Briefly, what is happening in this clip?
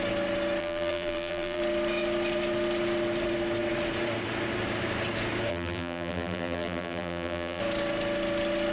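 Goggomobil's air-cooled two-stroke twin engine pulling the car along at a steady pace, heard from inside the small cabin with road noise.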